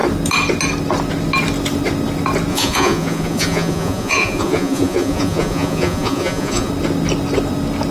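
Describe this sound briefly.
Close-miked eating sounds: a fork clinking against a glass bowl and chewing, heard as scattered sharp clicks over a faint steady hum.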